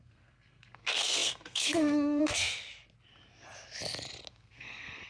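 A child's vocal noises: a sharp hissing burst about half a second in, then a short held cry at a steady pitch.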